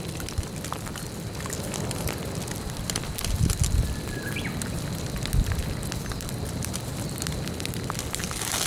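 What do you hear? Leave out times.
Pahoehoe lava crackling and ticking as its cooling crust cracks, with brush it has set alight crackling as it burns.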